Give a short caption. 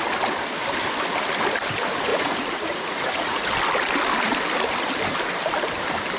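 Fast, riffled creek water running steadily, a constant rushing babble with small splashy ticks.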